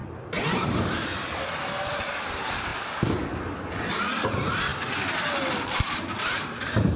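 R/C monster truck's motor and drivetrain whining, the pitch rising and falling with the throttle, as it drives over the concrete floor and ramps. Two sharp thumps come near the end as it lands.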